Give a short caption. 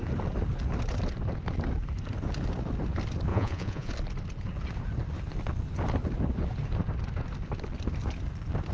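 Wind buffeting the microphone on a fast mountain bike descent, over the rumble of tyres on a dirt trail and frequent knocks and rattles from a Commencal Meta V4 mountain bike as it hits bumps and roots.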